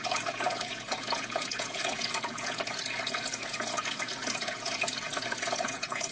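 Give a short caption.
Aquarium air stone bubbling: a steady stream of air bubbles rising and breaking at the water surface, a continuous watery fizz with many tiny pops.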